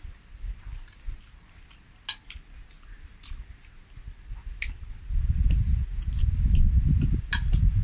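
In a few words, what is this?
spoon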